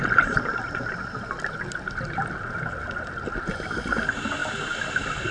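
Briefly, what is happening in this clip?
Underwater sound picked up through a diving camera's housing: a scuba diver's regulator breathing.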